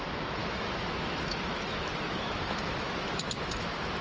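Steady rushing noise of wind on the camera microphone, with a few light clicks about three and a half seconds in.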